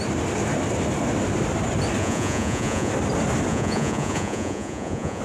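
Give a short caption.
Enclosed autorack freight cars rolling past close by: a steady rumble of steel wheels on rail, with a few clicks over rail joints and a steady high ring above it.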